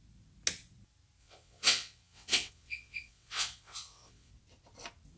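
Wall toggle switches being flicked, a series of sharp, irregularly spaced clicks, with two short high beeps about halfway through over a low hum.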